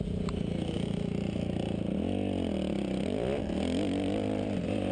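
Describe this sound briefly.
Kawasaki KX250F four-stroke single-cylinder motocross engine under hard throttle, its revs climbing and dropping over and over as it is ridden through gears and corners, with a steady rush of wind noise underneath.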